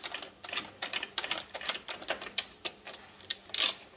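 Hand screwdriver tightening a door lock cylinder's retaining screw: a run of faint, irregular metal clicks, with one louder click near the end.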